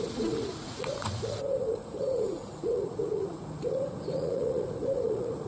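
A pigeon cooing over and over, soft low coos about twice a second, with two sharp clicks just over half a second in.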